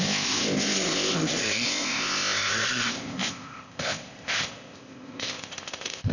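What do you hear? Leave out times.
Enduro dirt bike engines revving hard, the pitch rising and falling as the throttle opens and closes through gear changes, one bike after another.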